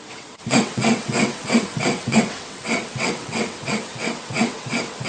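A broad-bladed leather knife shaving the edge of a thin leather strip in short, even scraping strokes, about three a second. The strokes start about a second in.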